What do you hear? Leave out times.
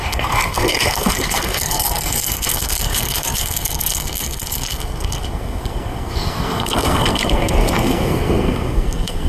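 Small splashes and gurgles of a fishing lure being worked across the water's surface close to shore.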